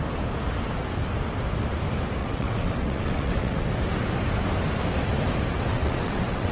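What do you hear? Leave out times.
Ocean surf breaking and washing around the pier pilings below.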